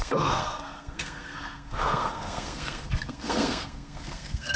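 A man breathing hard, with about three heavy breaths, as he hauls a magnet up on its rope. A brief high-pitched tone sounds near the end.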